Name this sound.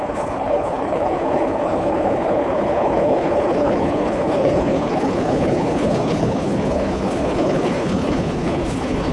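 commuter train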